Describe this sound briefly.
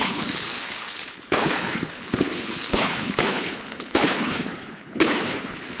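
Fireworks display: aerial shells bursting one after another with sharp bangs, the crackle of burning stars filling the gaps between them.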